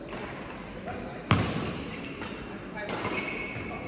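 Badminton rally: rackets striking a shuttlecock, a series of sharp cracks that echo in the hall, with one much louder hit about one and a half seconds in.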